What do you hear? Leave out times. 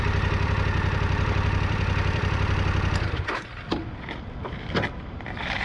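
Yamaha Tenere 700's parallel-twin engine running steadily at low revs.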